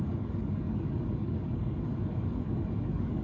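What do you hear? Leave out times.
Steady cabin noise of a Boeing 737-900ER on descent: the low rush of airflow and its two CFM56 turbofans.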